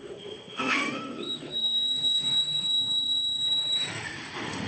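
Freight train's covered goods wagons rolling past: a low rumble of wheels on rail, a sharp clank about a second in, then a steady high-pitched squeal from the running gear for about two and a half seconds.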